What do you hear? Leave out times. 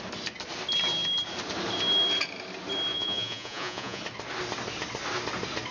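BJA4P double-decker sealing and cutting bag making machine running, with fast, continuous clacking over a steady mechanical hum.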